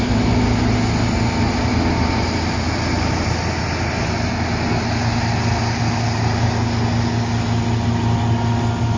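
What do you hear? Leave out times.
Claas combine harvester cutting wheat with its V540 grain header.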